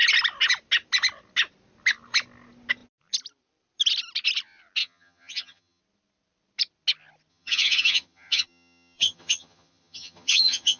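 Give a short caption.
Mouse squeaking: short, high-pitched squeaks coming in quick runs with short pauses between them.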